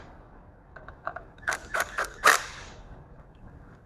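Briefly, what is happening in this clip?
Cordless impact driver hammering the harmonic balancer (crank pulley) bolts snug on a Mazda B2200 2.2L engine. It goes in three short bursts of rapid clicking hits.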